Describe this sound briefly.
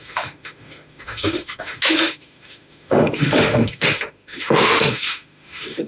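Plastic wrapping rustling and crinkling in intermittent bursts as it is handled and pulled off a boxed welding machine, with a few sharp handling knocks from the unit and its cables.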